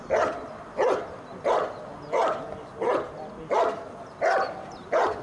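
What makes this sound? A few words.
dog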